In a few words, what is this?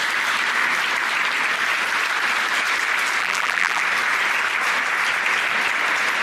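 applause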